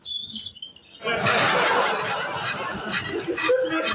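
Sitcom studio audience laughter, a dense burst of many people laughing that starts about a second in, after a brief faint high-pitched sound.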